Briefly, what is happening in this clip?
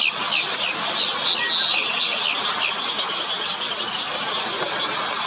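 Wetland ambience: several birds calling with quick high chirps and short repeated notes over a steady hiss.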